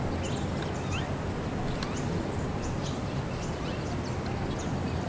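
Outdoor ambience: a steady low rumble of wind on the microphone, with scattered short, high bird chirps.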